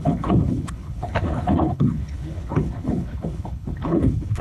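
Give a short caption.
Mustad bait scissors snipping through small baitfish: an irregular string of short, crisp cuts over a steady low rumble.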